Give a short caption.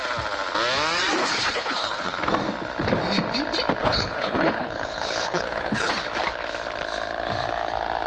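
A chainsaw engine revving up and down over and over, its pitch rising and falling, with voice-like shrieks mixed in.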